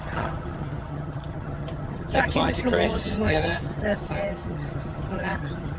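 Steady low road and engine rumble inside the cab of a moving campervan, with a voice speaking briefly from about halfway through.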